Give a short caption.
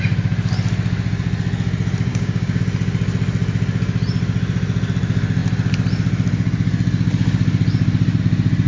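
A steady engine drone with a low, even hum, unchanging throughout.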